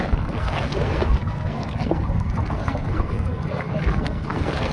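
Water lapping and splashing against the hull of a small boat moving across open water, over a steady low rumble.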